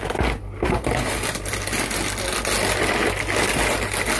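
Plastic cereal bag crinkling and rustling as it is worked to get stuck cereal out. Two sharp knocks come in the first second, then a steady rustle.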